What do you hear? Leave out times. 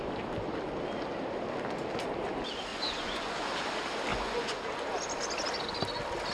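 Outdoor ambience by a river: a steady rush of noise under faint background voices.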